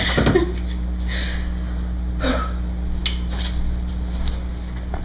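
A quiet room: a person's breaths and short exhales, the first trailing off from laughter in the opening second, then a few faint clicks, over a steady low electrical hum.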